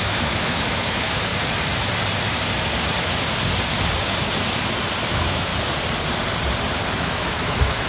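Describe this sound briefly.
Steady rushing noise of water tumbling down a small rocky cascade waterfall.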